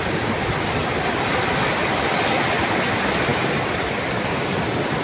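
Small waves breaking offshore and washing up a sandy beach in shallow foam: a steady rush of surf.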